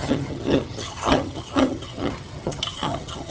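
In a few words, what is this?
chewing ice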